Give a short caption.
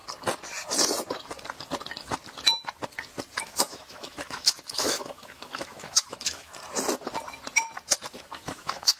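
A person slurping sticky snail rice noodles in chilli oil.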